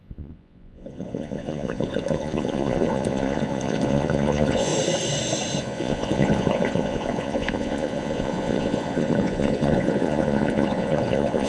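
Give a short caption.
Scuba diver breathing through a regulator underwater.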